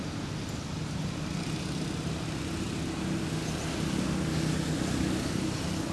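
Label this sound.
vehicle engine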